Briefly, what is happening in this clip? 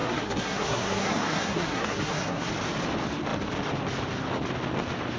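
Wind rushing over the microphone of a motorcycle at riding speed. The engine is faintly heard beneath it.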